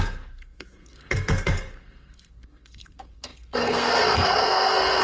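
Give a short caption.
A wooden spoon scraping and knocking against the steel bowl of a KitchenAid stand mixer in two short bouts.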